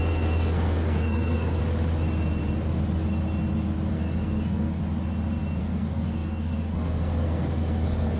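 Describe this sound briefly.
Kubota SVL75 compact track loader's diesel engine running steadily under load while it drags a grading attachment over loose gravel.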